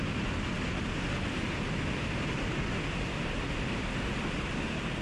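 Steady rushing of water flowing over the concrete weir steps of a dam spillway, an even noise with a heavy low rumble.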